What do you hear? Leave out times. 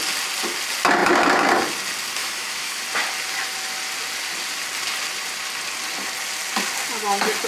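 Chopped spinach and tomato masala sizzling in a frying pan while a spatula stirs it, with two louder bursts of scraping and a few sharp knocks of the spatula against the pan.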